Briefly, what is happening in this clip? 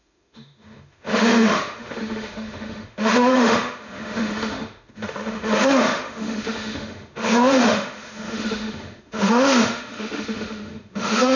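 700 mm ECE wooden frame saw with a fine-toothed Japanese turbo cut blade rip-cutting a board along the grain by hand.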